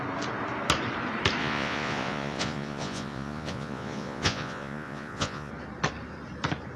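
A basketball bouncing on a paved driveway during play: about eight sharp, irregularly spaced bounces. A faint rushing noise fades after about three seconds.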